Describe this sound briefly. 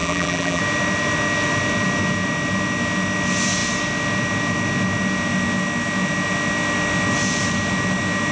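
Two 800 kVA static power converters running, giving a steady electrical hum made of several constant tones, the strongest a high whine, over a low rumble.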